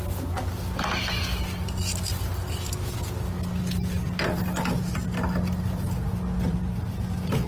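Small clicks and rubbing of metal valve fittings being worked by hand as the service ports on a tankless water heater's isolation valves are opened, with a few sharper clicks, over a steady low hum.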